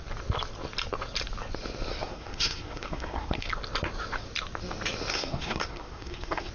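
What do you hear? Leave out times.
Close-miked chewing and biting as meat curry and rice are eaten by hand: irregular wet mouth clicks and smacks with occasional crunches.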